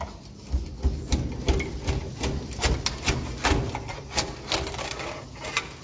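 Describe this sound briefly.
Pole-mounted nest scraper working at swiftlet nests on wooden ceiling planks: irregular scraping, clicking and knocking with dull thumps as the blade pries nests loose into the net basket.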